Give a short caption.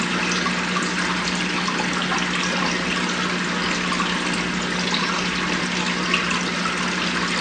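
Aquarium filter and air bubbles, water trickling and bubbling steadily, over a steady low hum from the pump.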